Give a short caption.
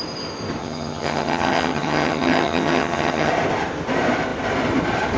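R62 subway car pulling out of a station, heard from inside the car.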